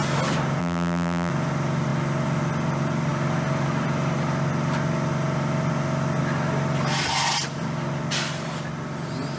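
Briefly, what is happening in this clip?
Steady drone of a workshop air compressor.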